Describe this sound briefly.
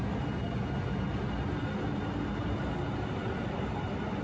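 LA Metro light rail train running through an underground station: continuous rumble of wheels on rail.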